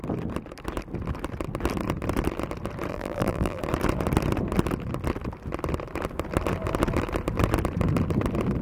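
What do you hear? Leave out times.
Steady rumble and wind buffeting on the microphone while riding a bicycle along a rough dirt track, with many small jolts and knocks from the bumps.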